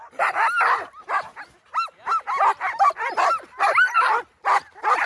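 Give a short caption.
Alaskan husky sled dogs yipping, whining and barking excitedly, a dense run of short high calls rising and falling in pitch.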